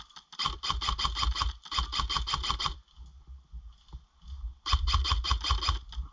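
Electric airsoft rifle (AEG) firing on full auto: rapid strings of sharp shots over a steady gearbox whine, in two long bursts about two seconds apart.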